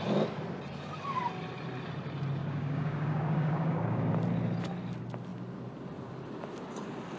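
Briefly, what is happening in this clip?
Street traffic.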